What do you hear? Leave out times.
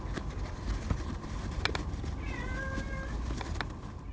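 Soft rustling and small clicks of cotton fabric being turned right side out by hand.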